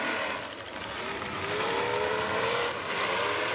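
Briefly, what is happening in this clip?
V8 engines of several full-size demolition derby cars revving hard, their pitch rising and falling over and over, with scattered crashes of the cars hitting each other.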